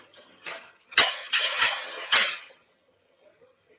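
A sudden sharp crack about a second in, followed by about a second of loud clattering as an object falls to the floor.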